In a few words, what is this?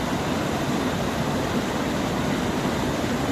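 stream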